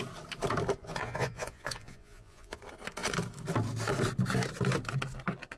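Dry ice pellets clicking and scraping against a metal shaft tube as they are worked into it by hand, in an irregular scatter of small taps. The tube is being chilled to shrink it so a bearing will slide on.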